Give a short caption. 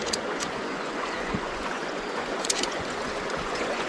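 Shallow stream running and rippling over stones.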